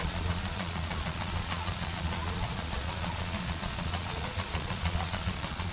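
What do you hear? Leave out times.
Steam traction engines working hard under load, their exhaust running in a fast, continuous beat; the hard draft is throwing sparks out of the stacks.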